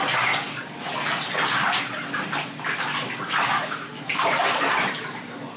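Bathwater sloshing and splashing as laundry is trodden underfoot in a filled bathtub, in repeated surges about once a second.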